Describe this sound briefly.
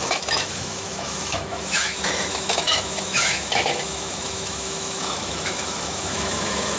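Metal lathe running with a steady hum while its tool cuts a steel truck wheel nut held in the chuck.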